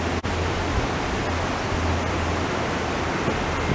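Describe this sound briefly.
Steady outdoor background hiss.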